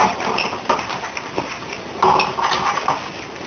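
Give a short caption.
Irregular clatter and knocks as a shoulder-mounted brush cutter and its harness are lifted and handled, with metal parts and buckles knocking together.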